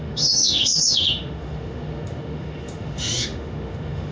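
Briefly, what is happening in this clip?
Caged finches calling: two bursts of quick, high chirps, each note falling in pitch.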